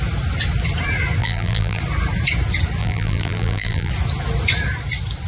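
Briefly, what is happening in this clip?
Outdoor ambience: a steady high-pitched insect drone with scattered short bird chirps, over a low steady rumble.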